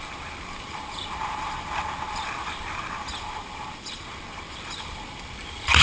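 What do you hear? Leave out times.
Steady rush of wind and tyre noise from a camera mounted on a moving bicycle rolling along a paved street.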